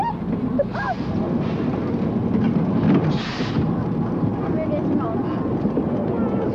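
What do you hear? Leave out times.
Double-decker bus's diesel engine running as it pulls up to the stop and passengers board, a steady low rumble under indistinct voices.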